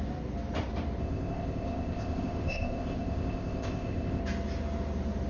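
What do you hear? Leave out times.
Mercedes-Benz O345 Conecto city bus heard from inside the cabin.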